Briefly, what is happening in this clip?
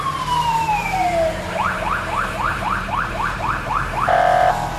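Police car siren.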